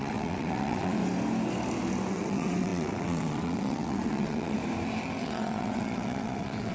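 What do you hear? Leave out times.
A pack of pure stock race cars' V8 engines running hard around a short oval track: a continuous loud drone whose pitch rises and falls as the cars pass and go around the turns.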